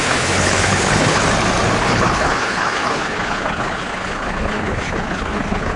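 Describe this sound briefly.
Diesel engines of demolition machinery and heavy vehicles running.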